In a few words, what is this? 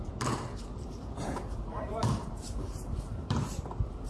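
basketball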